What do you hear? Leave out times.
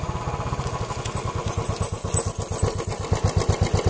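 Motorcycle engine approaching and passing close by, its exhaust pulses growing louder as it nears.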